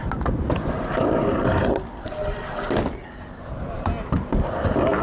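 Stunt scooter wheels rolling over a skatepark's tarmac and ramps with a steady rumble, broken by sharp clacks as the wheels and deck hit ramp edges and transitions: several in quick succession in the first second, one around three seconds in and a cluster around four seconds in.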